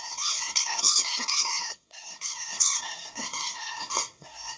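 Plush squeaky toy squeaking over and over in quick succession as a ten-week-old puppy chews on it, each squeak bending up and down in pitch, with a short pause about two seconds in.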